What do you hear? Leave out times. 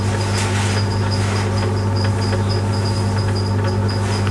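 A steady low hum with a high, thin chirp repeated rapidly and evenly over it.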